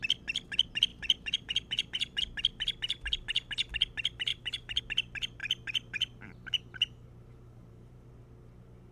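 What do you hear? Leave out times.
Osprey calling.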